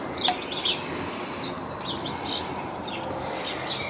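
Birds chirping in short, scattered calls over a faint steady background hiss.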